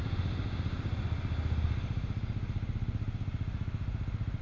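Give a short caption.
Yamaha Cygnus 125 cc single-cylinder scooter engine idling steadily while stopped.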